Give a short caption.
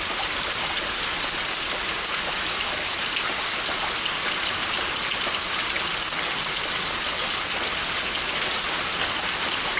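Steady rain falling, with water dripping off a house's roof edge: an even hiss sprinkled with many small drop ticks.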